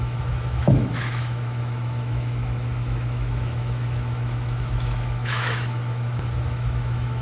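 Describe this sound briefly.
Electric pump humming steadily as it pulls cleaning solution through a soaked rug and recirculates it, with water splashing in short hissing surges.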